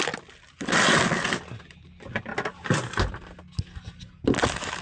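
Plastic food pouch crinkling and rustling as it is handled, in several bursts, with a few sharp clicks and knocks in between.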